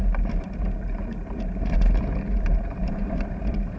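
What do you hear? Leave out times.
Mountain bike riding over a gravel trail: tyres crunching on loose stones and the bike rattling in scattered clicks, over a steady low rumble of wind on the microphone.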